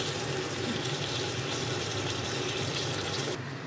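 Beef slices searing in a rectangular frying pan, a steady sizzling hiss over a low hum. The sizzle cuts off suddenly about three and a half seconds in, leaving only the hum.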